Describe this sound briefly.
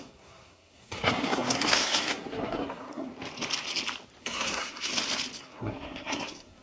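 Mountain bike riding down a dirt jump trail.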